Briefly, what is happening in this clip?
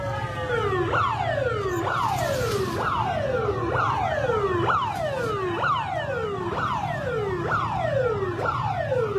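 Rescue 1122 ambulance siren: one long falling wail.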